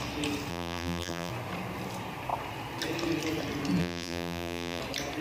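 Close-up mouth sounds of chewing a mouthful of rice and chicken curry, with scattered short, soft clicks of the mouth and fingers mixing rice on the plate.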